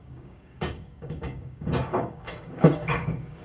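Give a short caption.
Irregular metal clinks and knocks as a wheel and washers are worked onto a lawn cart's steel axle.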